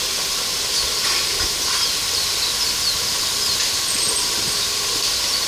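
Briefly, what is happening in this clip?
Steady outdoor background hiss with faint, scattered high chirps and a few light ticks.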